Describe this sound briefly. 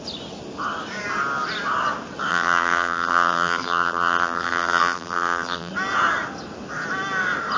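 Birds calling: a dense run of overlapping harsh cawing calls, crow-like, with short high chirps of small songbirds throughout.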